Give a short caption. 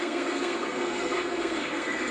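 4x4 mud truck's engine running loud and steady as the truck drives, heard from inside the cab.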